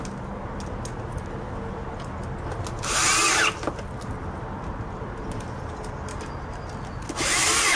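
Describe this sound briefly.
Hand-held power drill driving screws into a vacuum cleaner's plastic housing.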